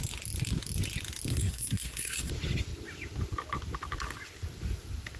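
Fishing spinning reel cranked fast, its gears clicking rapidly as line is wound in, stopping a little over halfway through, with low rumbling bumps throughout.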